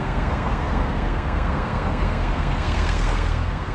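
Road traffic on a busy multi-lane road below: a steady rumble of passing cars, trucks and motorcycles, with a brief swell of tyre hiss about two and a half seconds in.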